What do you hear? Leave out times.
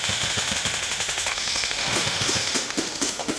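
Airsoft guns firing on full auto.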